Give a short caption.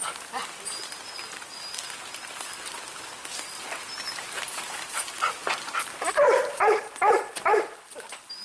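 A dog barking several times in quick succession, with loud thuds of bodies landing on a wet tarp-covered wrestling mat, over a steady hiss of rain.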